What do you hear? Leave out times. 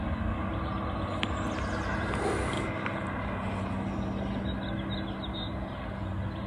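Diesel engine of a Timbco tracked machine heard from far off, running steadily with a low drone as it works, its hum weakening briefly now and then.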